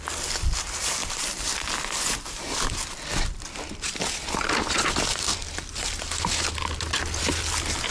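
Irregular crackling and rustling of twigs and dry vegetation as an orienteer moves through forest undergrowth, without the even rhythm of running strides.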